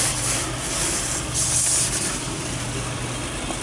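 Steady low electrical hum with faint soft rustling of a hand moving over a desktop computer case, twice, once near the start and again about halfway through.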